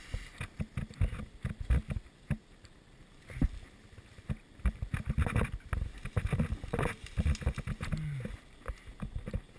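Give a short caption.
Footsteps pushing through brush and tall grass.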